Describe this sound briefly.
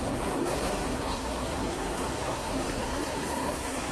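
Union Pacific freight train of enclosed autorack cars rolling past close by.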